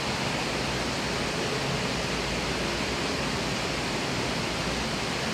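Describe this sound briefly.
Steady rush of water from an indoor rock waterfall and stream, an even hiss that does not change.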